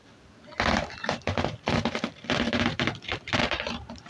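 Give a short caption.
Bulk bag of dry nakumat clay chunks being opened and handled.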